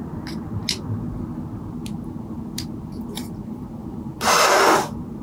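Hard plastic figure and display stand being handled: a few faint clicks, a brief scraping rub about four seconds in as the stand's arm is pushed into the figure, then several low knocks near the end as the stand's round base is set on the table.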